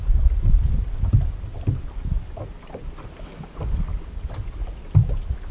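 Small waves lapping and slapping irregularly against a boat hull, with wind buffeting the microphone that is strongest at the start and then eases.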